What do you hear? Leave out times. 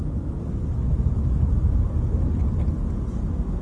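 A steady low outdoor rumble.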